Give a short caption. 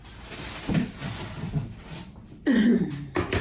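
Kitchen paper rustling and crinkling as a sandwich is wrapped, with a few small knocks.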